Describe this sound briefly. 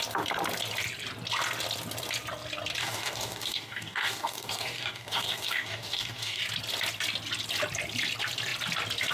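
Laundry being scrubbed by hand: wet fabric rubbed in bursts of quick strokes, with some water sloshing and small knocks.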